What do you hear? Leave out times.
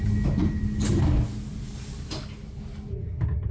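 Inside a Deutsche Bahn Intercity 2 double-deck carriage: footsteps over a steady electrical hum.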